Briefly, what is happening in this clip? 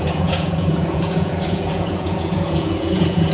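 An engine idling steadily with a fast, even low throb, and a few light clinks of hand tools on metal.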